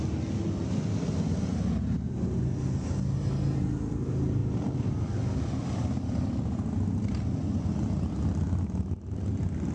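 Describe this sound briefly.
A stream of Harley-Davidson V-twin cruiser motorcycles riding past one after another, their engines running loud and steady.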